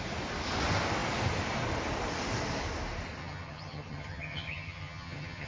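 Sea waves surging in and washing over shore rocks. One wave swells about half a second in and eases off over the next few seconds, over a low rumble of wind on the microphone.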